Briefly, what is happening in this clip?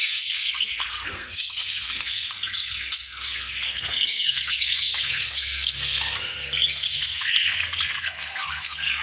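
Several budgerigars warbling and chattering continuously, a dense stream of quick high calls.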